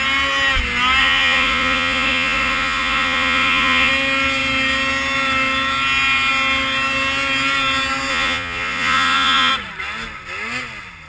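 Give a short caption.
Snowmobile engine revving up and down with the throttle.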